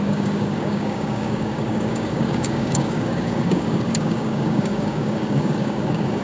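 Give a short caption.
A car's engine hums steadily with tyre and road noise on a snow-covered street, heard from inside the car.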